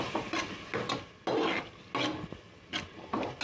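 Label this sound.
spatula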